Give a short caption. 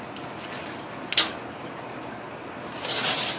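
Envelope and card being handled and opened with a metal letter opener.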